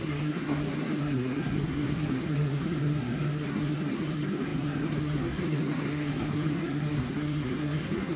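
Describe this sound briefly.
Large industrial vacuum-forming machine (thermoformer) running: a steady mechanical hum with a strong low tone and a lower note that pulses at a regular rate.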